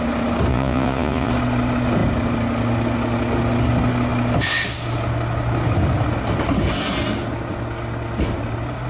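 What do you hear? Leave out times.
Mack LR garbage truck's diesel engine running as the truck pulls up and sits at the curb, with several sharp air-brake hisses.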